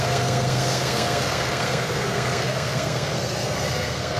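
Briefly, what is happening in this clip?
Freight cars rolling across a girder bridge.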